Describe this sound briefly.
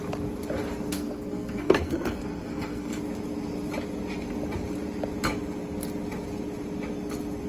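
Metal utensils clinking against a wire grill rack and a plate as grilled meat is lifted off: a few scattered sharp clinks.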